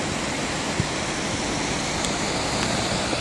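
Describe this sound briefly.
Steady rushing of a mountain river in a gorge, an even noise with no break, with a couple of faint ticks.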